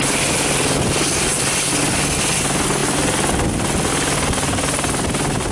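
AH-64D Apache's twin turboshaft engines running on the ground with the main rotor turning: a steady helicopter drone with a thin high whine, easing slightly in level near the end.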